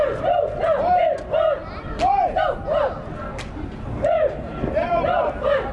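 A group of band members shouting a chant in unison: short, loud syllables about three a second, with a brief pause about halfway through.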